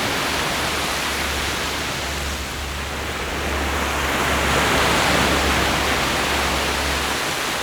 Laomei, Shimen, New Taipei City - The sound of the waves